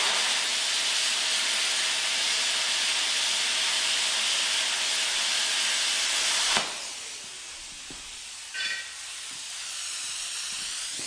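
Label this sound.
metalworking tool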